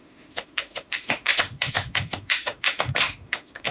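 A quick, irregular run of about twenty light clicks and taps, a few a second, starting about half a second in and lasting about three seconds.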